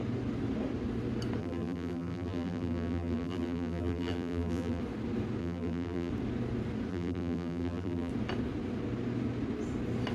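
Steady low background rumble, with a few light clinks of a knife against a glass jar and a plate as chocolate spread is scooped and spread on a crepe; the sharpest clink comes near the end.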